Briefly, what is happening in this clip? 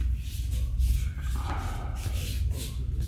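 Many bare feet shuffling and sliding on judo mats, with gi fabric rustling, as a group steps through a footwork drill.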